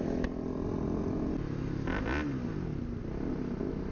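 Bajaj Pulsar RS 200's single-cylinder engine running loud through an aftermarket Austin Racing full-system exhaust while the bike is ridden along the road, with one sharp click about half a second in.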